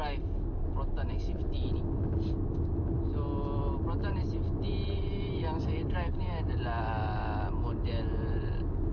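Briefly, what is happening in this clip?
A man talking on and off in Malay inside a moving car, over the steady low rumble of engine and road noise in the cabin.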